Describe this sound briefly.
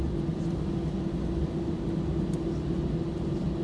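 Cabin noise of an Airbus A319 airliner taxiing after landing: a steady low rumble from the engines at idle and the wheels rolling, with a constant low hum and a couple of faint clicks.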